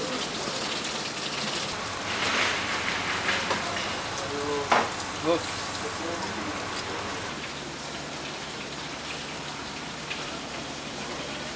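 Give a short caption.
Steady rush of running water.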